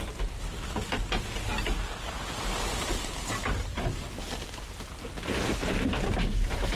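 Rustling of a handful of fresh green fodder being pushed through the bamboo slats of an animal cage, with scattered light clicks and knocks, loudest near the end.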